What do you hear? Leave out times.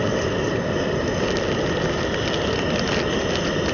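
Camping gas stove burner running with a steady rush, with small scattered crackles from food frying in the pan.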